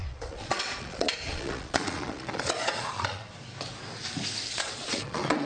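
Plates and cutlery clattering and scraping as dishes are handled, with many short knocks.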